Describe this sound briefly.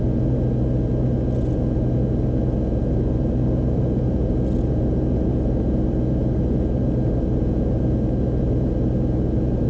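Beechcraft Bonanza F33's piston engine and propeller droning steadily in flight, a constant low hum with no change in pitch.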